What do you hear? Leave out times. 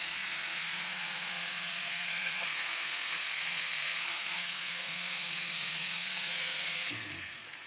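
Electric sander running steadily on a wooden window frame.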